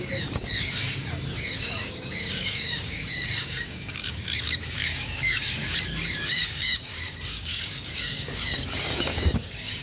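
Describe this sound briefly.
A cage full of Indian ringneck parakeets squawking and chattering without pause, many short harsh calls overlapping.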